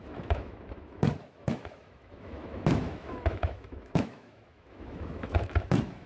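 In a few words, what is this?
fireworks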